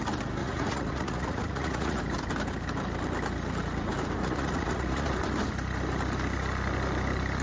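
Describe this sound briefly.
ATV engine running steadily while the machine travels at an even speed.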